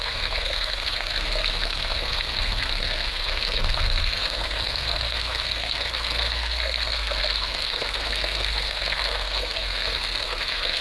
中路坑溪溼地, Puli Township - water streams
The sound of water streams, Bird calls